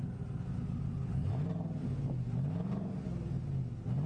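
Whipple-supercharged 6.2-litre V8 in a Chevrolet Silverado running through its aftermarket exhaust just after starting up. It gives a low, steady exhaust note whose pitch swells and drops a few times with light blips of the throttle.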